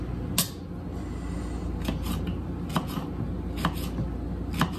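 Knife cutting on a cutting board: about seven sharp, irregularly spaced knocks, over a steady low hum.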